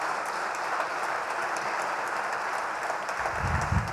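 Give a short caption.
Audience applauding.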